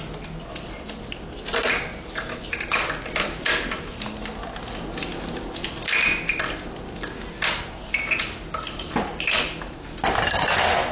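Engine wiring harness being handled and routed over the engine: scattered clicks, rustles and light clatter of its plastic connectors and loom, loudest near the end.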